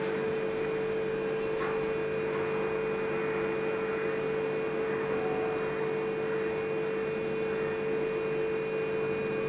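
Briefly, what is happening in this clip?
A steady electrical hum on one pitch.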